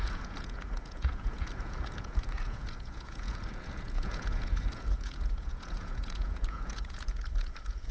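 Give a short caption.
Cross-country skis sliding and scraping over packed snow, with ski poles planting in many small clicks, over a steady low rumble on the body-worn camera's microphone.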